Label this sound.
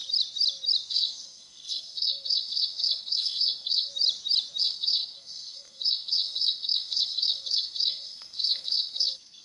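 bird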